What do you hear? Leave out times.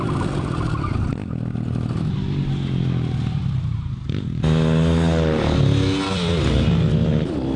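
Supermoto motorcycle engines revving hard, the pitch climbing and dropping over and over as the riders accelerate and back off through the corners.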